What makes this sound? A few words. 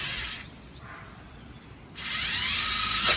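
power drill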